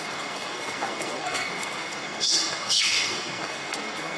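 Two short, shrill high-pitched animal calls about half a second apart, the second louder and falling in pitch, over a faint steady background hiss.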